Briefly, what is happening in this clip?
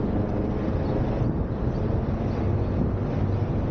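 City street traffic: a steady rumble of vehicles idling and passing at an intersection.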